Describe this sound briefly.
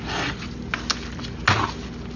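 Kitchen knife cutting raw chicken breast on a plastic cutting board.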